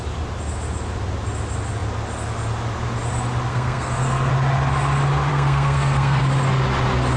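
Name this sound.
engine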